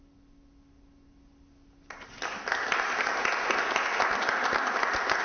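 A quiet pause, then audience applause breaks out suddenly about one and a half seconds in and keeps going steadily.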